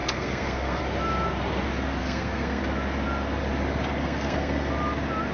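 Steady in-cabin rumble of a vehicle driving along a road, engine and tyre noise, with a single sharp click about a third of half a second in.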